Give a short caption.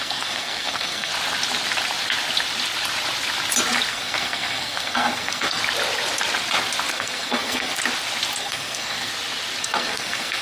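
Samosas deep-frying in a steel kadhai of oil on a low flame: a steady gentle sizzle.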